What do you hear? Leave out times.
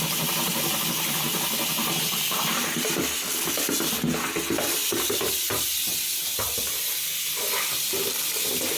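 Bathroom faucet running steadily onto a plastic tub in the sink as it is scrubbed with a sponge and handled in the basin. Water splashes throughout, with scattered small clicks and a few sharper knocks of the tub against the sink.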